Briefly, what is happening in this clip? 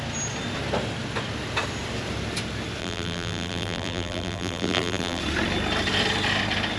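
Rock-crawler buggy engines running at low revs while crawling over boulders, the pitch stepping up and down with the throttle, with a couple of sharp clicks.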